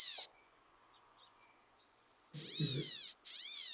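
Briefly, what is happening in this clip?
Coastal California gnatcatcher giving its kitten-like mewing calls.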